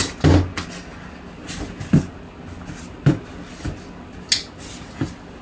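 A cardboard box being handled, turned over and set down on a table: a series of knocks and thumps, the loudest about half a second in, then scattered lighter taps and a brief scrape.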